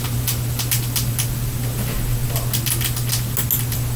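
Scattered clicks of a computer mouse and keyboard over a low steady hum, with a quick double click near the end the loudest.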